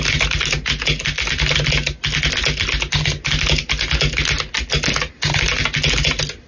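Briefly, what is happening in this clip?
Fast, continuous typing on a Womier K66 acrylic-cased mechanical keyboard with unlubed Gateron Blue clicky switches.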